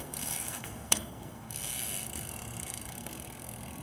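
Ratchet clicking from a BMX bike's freewheeling rear hub as the bike rolls, with a single sharp knock about a second in.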